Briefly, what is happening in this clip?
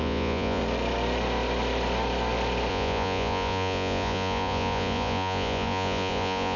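Chainsaw cutting into a squared log, its engine note wavering as it works through the wood.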